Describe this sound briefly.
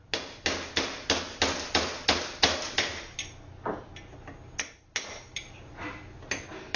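Steel hammer striking a punch set in a TH400 transmission's pump assembly, driving a bushing.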